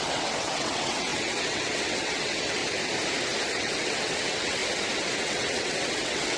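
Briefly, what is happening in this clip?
Waterfall: a steady rush of water falling down a rock face in several streams.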